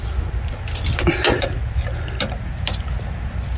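A few faint clicks and scrapes, the loudest about a second in, as a flat screwdriver is worked around the sleeve joint on a fryer's drain pipe to free it, over a low steady rumble.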